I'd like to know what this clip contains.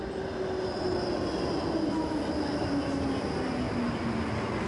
Soundscapes > Urban
Sound of tram moving near a stop in Tampere. Recorded with Apple iPhone 15.
tram, transport, streetcar